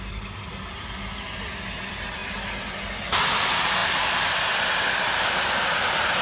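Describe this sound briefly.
Steam locomotive 45596 Bahamas, an LMS Jubilee 4-6-0, standing with its safety valves blowing off: a quieter rumble and faint hiss.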